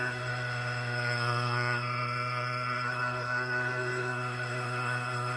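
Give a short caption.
Electric motor and propeller of an RC Sbach 342 aerobatic plane in flight, picked up by a camera in its cockpit. It is a steady whine and hum made of several tones that shift slightly in pitch as the throttle changes.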